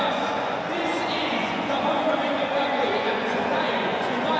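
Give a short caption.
Stadium crowd of rugby supporters: many voices talking and shouting at once, a steady din.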